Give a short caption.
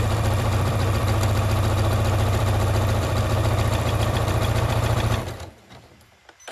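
Electric sewing machine running at a steady speed, stitching through strips of fabric with a fast, even rhythm of needle strokes.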